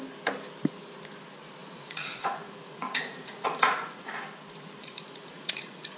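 Irregular metallic clinks and knocks of hand tools: tools picked up from a table and an adjustable spanner fitted onto the brass body of a break tank's pressure switch. A faint steady hum runs underneath.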